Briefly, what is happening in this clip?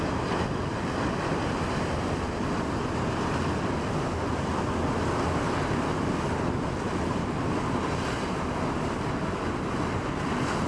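Steady rushing noise of wind on the microphone over the churning white wake of the Benchijigua Express fast ferry as it pulls away under power.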